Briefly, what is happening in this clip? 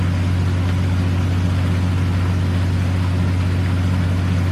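Fishing boat engine idling steadily, an even low-pitched running sound that does not change.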